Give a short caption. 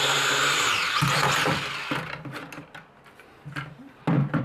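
Syma X5C quadcopter's four small motors and plastic propellers whining at a steady high pitch. The whine drops in pitch and dies away amid sharp knocks and clatter as the drone is handled.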